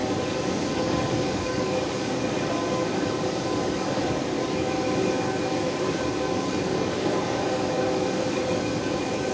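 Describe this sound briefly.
Automatic box packing machine running steadily.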